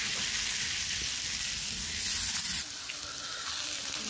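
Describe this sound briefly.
Beefsteak and tomato slices sizzling on a flat, fire-heated stone slab, a steady frying hiss.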